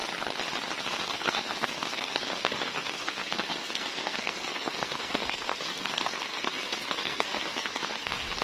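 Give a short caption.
Steady rain falling on the ground and vegetation, an even hiss made up of dense, fine drop impacts.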